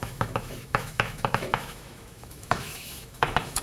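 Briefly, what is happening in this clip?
Chalk on a blackboard as words are written: a quick, irregular string of sharp taps and short scratches.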